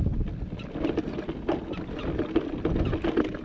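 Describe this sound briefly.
Mountain bike ridden down a dirt forest trail, growing louder as it picks up speed: tyres on the dirt, frequent clicks and knocks of the bike rattling over bumps, and wind on the chest-mounted camera.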